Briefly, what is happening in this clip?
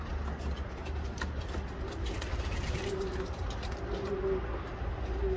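Racing homer pigeons cooing.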